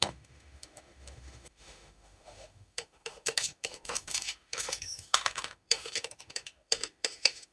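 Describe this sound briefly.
Shattered glass of a CRT monitor's screen crackling and clinking as small fragments break and fall.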